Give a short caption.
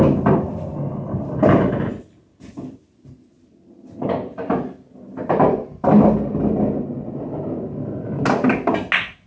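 Pool balls in play: a string of sharp clacks of cue tip on cue ball and ball on ball at irregular intervals, with rumbles of balls rolling and knocking into the pockets between them.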